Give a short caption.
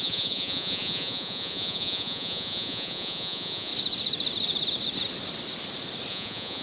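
A steady high-pitched chorus of insects chirring.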